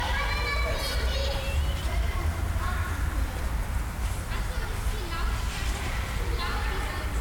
Stallschreiberstraße, Berlin, Deutschland - new building quarter
yard ambience at the newly build residential area near Jakobstr / Stallschreiberstr. A few kids playing, echos of their voices and other sounds, reflecting at the concrete walls around.
(Sony PCM D50, DPA4060)